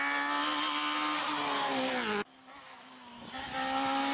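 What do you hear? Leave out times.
Rally cars at full speed, one after another, engines revving hard with the pitch climbing and dropping at each gear change as they approach and pass. The sound breaks off abruptly several times as one car's clip cuts to the next.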